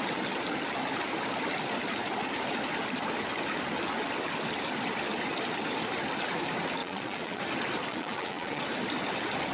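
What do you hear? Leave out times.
Shallow, rocky river running fast over stones: a steady, unbroken rush of water.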